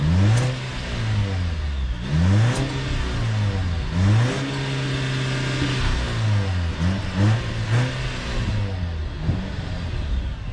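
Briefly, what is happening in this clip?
2023 Volvo XC90 B6's 2.0-litre turbo-petrol mild-hybrid four-cylinder accelerating hard through its automatic's gears.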